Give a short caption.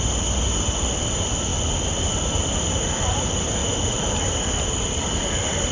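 A steady chorus of insects.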